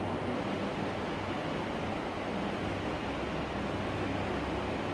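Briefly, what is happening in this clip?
Steady background hiss with a low hum under it, even throughout.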